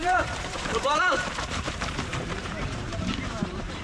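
Footsteps of a group of runners on dry dirt ground as they sprint away from a standing start, with two short shouts in the first second and a half, over a low rumble.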